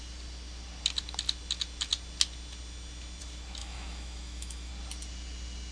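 Computer keyboard being typed on: a quick burst of about nine keystrokes a little over half a second in, then a few fainter clicks near the end, over a faint low hum.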